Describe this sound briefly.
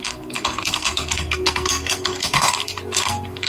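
Computer keyboard typing.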